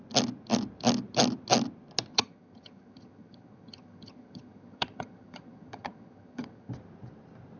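Keychron M6 mouse clicking under the hand: about six firm clicks a third of a second apart in the first two seconds, then softer, scattered clicks.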